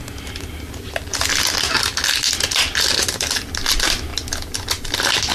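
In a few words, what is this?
card pack wrapper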